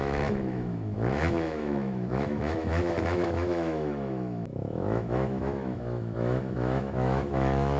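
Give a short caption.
Yamaha R15M's single-cylinder engine through an aftermarket full exhaust, revving up and easing off several times as the bike rides, with sharp crackles at times.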